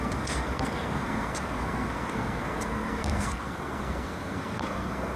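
Basketball bouncing on an outdoor asphalt court: three separate bounces a second or two apart, over wind rumble on the camera microphone.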